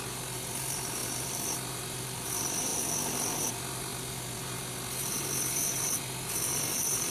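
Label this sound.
belt grinder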